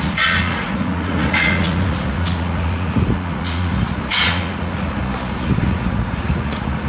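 A few short plastic clicks and knocks as a small speaker is pressed and worked into a tight-fitting car dashboard speaker opening, over a steady low hum.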